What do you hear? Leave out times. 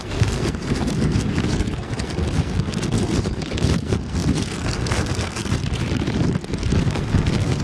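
Hurricane wind buffeting the microphone in a loud, steady low rumble, with rain hitting the camera.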